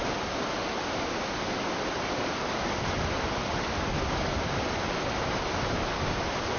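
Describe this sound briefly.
A fast river rushing steadily over a stony bed, running high after a large flash flood.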